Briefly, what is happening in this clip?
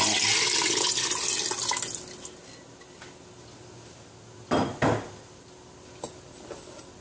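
Rice-washing water poured into a stainless-steel soup pot over sautéed onion, garlic and ginger.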